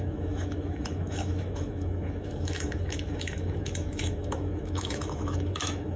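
Small air-rifle valve parts handled on a newspaper-covered workbench: scattered light clicks, with a sharper knock about five and a half seconds in, over a steady low hum.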